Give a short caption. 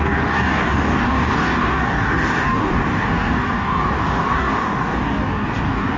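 Distant motor traffic.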